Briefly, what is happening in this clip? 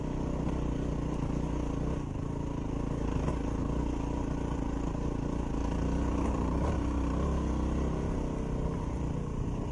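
Yamaha WR250R dual-sport motorcycle's single-cylinder four-stroke engine running as it rides a rough dirt trail, the revs rising and falling a few times as the throttle is worked.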